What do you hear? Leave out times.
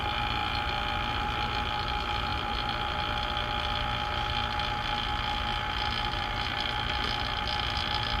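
Electric vacuum pump running steadily with a constant whine over a low hum, pulling a vacuum on the barrel of a ping pong ball vacuum cannon before firing.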